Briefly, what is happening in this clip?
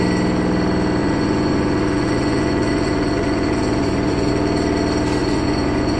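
Haier HLC1700AXS washer/dryer combo in its final spin: the drum turning at speed with a steady motor whine over a low hum.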